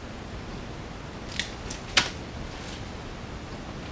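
Disposable exam gloves being peeled off, with two short snaps about a second and a half and two seconds in, over quiet room tone.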